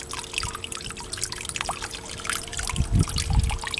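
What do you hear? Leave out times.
Water trickling and splashing into a small garden pond from a pipe, a constant fine patter of drips.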